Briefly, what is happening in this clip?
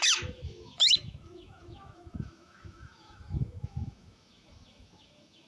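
Young plum-headed parakeet calling.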